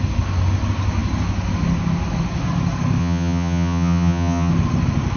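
1967 Buick Special engine idling steadily, with its ignition timing just advanced.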